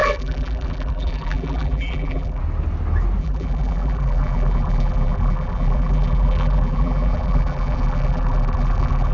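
Oil tanker truck's diesel engine running on the move, heard from inside the cab. About three seconds in, its note drops and it grows louder as it pulls harder.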